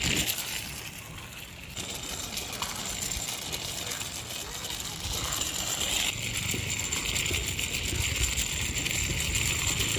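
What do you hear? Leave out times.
Small plastic toy bicycle pushed by hand along a rough concrete wall top: its plastic wheels rolling and scraping with a light rattle.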